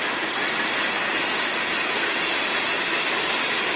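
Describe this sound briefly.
Freight train's hopper cars rolling past on the rails, wheels clattering with a thin high squeal.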